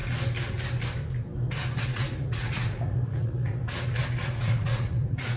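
Trigger spray bottle squirting water onto hair in quick runs of short hissing sprays, several a second, pausing twice. A low steady hum runs underneath.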